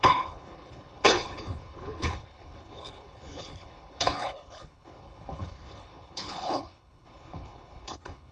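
Metal slotted spatula scraping and clinking against a pan while spaghetti is tossed and stirred, in irregular strokes every second or two. The loudest strokes come near the start.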